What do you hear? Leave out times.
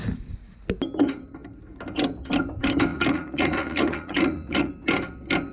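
Ratchet chain binder being cranked to tighten a tie-down chain, its pawl ratcheting with each stroke of the handle.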